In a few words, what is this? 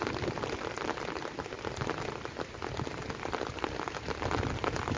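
rain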